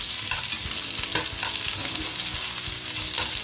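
Broccoli florets and chopped garlic sizzling in hot olive oil in a non-stick pan, stirred with a spatula that scrapes and taps the pan a few times.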